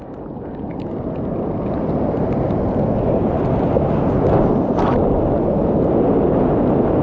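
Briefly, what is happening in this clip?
Ocean surf breaking and whitewater rushing around a kayak, a loud steady wash.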